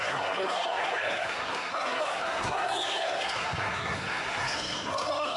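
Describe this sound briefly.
Handball game sounds in an echoing sports hall: players and spectators shouting, with the handball bouncing on the wooden court.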